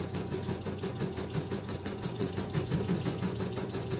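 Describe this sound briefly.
CNY E900 computerized embroidery machine stitching a design: the needle mechanism runs in a fast, even rhythm over a steady motor hum. This is a test run after repair, with the machine freshly oiled and stitching smoothly without skipped stitches.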